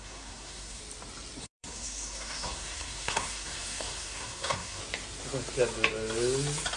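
A wooden spatula stirring and scraping mashed potato through a sizzling tomato-onion masala in a metal pot on a gas burner: a steady sizzle with repeated scraping strokes. The sound breaks off briefly about one and a half seconds in. A short pitched sound comes about five and a half seconds in.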